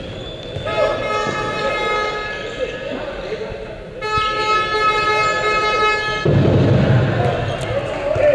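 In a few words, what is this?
horn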